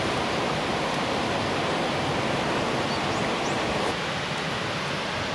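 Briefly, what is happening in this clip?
Steady rush of a waterfall pouring into a river pool.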